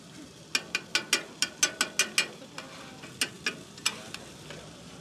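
Metal spatulas clinking and scraping on a flat steel griddle: a quick run of about ten sharp clinks starting about half a second in, then three more spaced out.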